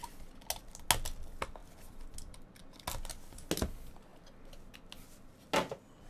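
A small cardboard trading-card box being handled and its lid slid off, giving a scattering of sharp taps and clicks, about half a dozen, with the loudest near the end.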